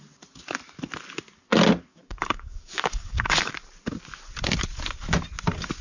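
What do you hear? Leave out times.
Irregular knocks, thuds and rustling.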